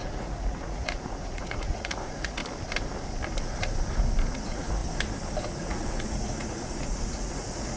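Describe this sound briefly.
A road bike rolling along a narrow road, with scattered light clicks and ticks from the bike and a low rumble from the tyres.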